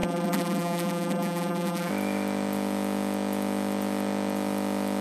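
Steady low electrical hum with faint hiss: the recording's background noise between spoken sentences.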